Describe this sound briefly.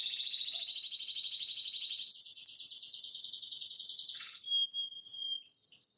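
Spanish Timbrado canary singing.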